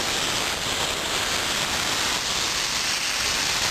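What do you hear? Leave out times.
Grex Tritium TS airbrush with a 0.5 mm nozzle spraying unthinned acrylic paint at 20 psi.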